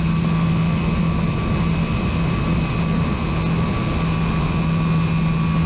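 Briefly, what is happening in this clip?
Electric motor and propeller of a radio-controlled plane, heard from its own onboard camera in flight: a steady droning hum with a thin higher whine.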